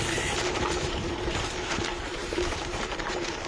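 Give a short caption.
Mountain bike rolling fast down a dirt forest trail, heard from the handlebars: tyre rumble over dirt and leaves mixed with wind on the microphone, and a steady hum throughout.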